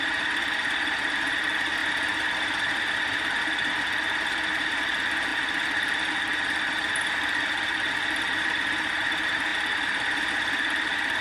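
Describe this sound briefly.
Milling machine running with a fly cutter spinning in the spindle: a steady mechanical whine with a constant high squealing tone, unchanging throughout.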